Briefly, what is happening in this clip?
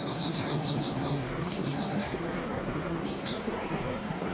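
A small animal's short, high chirps.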